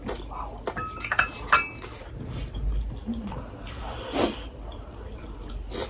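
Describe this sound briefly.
Spoons clinking against ceramic bowls and plates, with a few sharp clinks that ring briefly. Soft chewing and mouth sounds of eating come between them.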